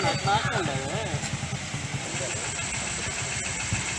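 Motorcycle engine running at low revs, a steady low pulse of several beats a second, with faint voices over it in about the first second.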